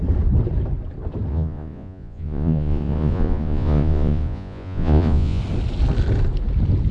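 Wind buffeting the microphone over the rush of sea water along the hull of a small fishing boat under way, with a louder hissing surge about four and a half seconds in.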